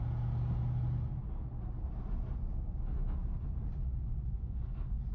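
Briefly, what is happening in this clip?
Fuel-injected LT1 V8 engine of a restomodded panel truck running as the truck drives slowly, heard from inside the cab.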